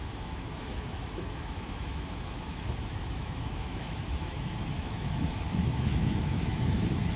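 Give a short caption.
Steam locomotive and its train running into the platform, a low rumble that grows steadily louder as it comes near and draws alongside.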